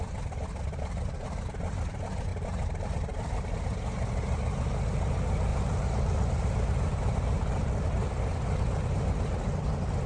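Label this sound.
radial engine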